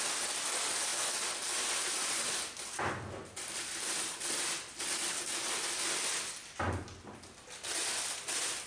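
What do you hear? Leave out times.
Clear plastic packaging bags crinkling and rustling as welding cables and a ground clamp are unwrapped by hand.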